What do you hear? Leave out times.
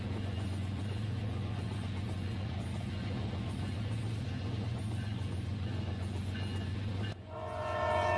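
Steady low train running rumble with a crackling edge.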